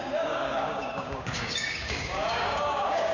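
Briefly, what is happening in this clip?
Futsal ball being kicked and bouncing on a sports-hall floor during play. Voices call out across the hall, and everything rings with the hall's echo.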